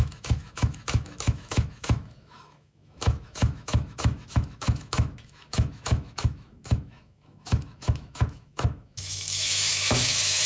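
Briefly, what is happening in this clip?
A knife chopping green chillies on a cutting board.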